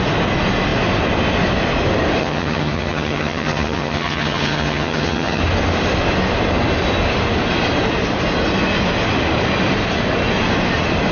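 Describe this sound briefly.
CSX double-stack intermodal freight train's container cars rolling past: a steady, loud rumble and clatter of steel wheels on the rails.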